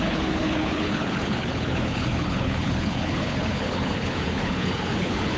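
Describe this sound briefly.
Diesel engine of a Thaco Forland FC950 4WD truck running under load as the truck crawls through a muddy forest track.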